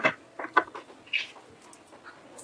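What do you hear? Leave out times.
Close-up handling noise from wiring a bench grinder: irregular clicks, taps and rustles as the power cord and wires are worked through the grinder's painted metal base and onto its terminals.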